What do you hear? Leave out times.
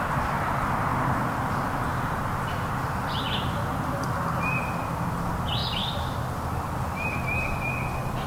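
Small birds chirping in the woods.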